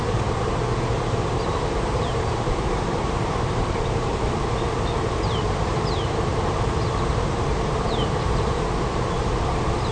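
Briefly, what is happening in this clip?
Steady buzzing hum of many honey bees flying around an active hive, with a few short, high chirps that fall in pitch scattered through it.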